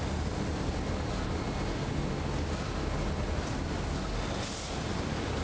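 Steady machinery noise of a biscuit production line running, its conveyors and machines making a constant loud din, with a short hiss about four and a half seconds in.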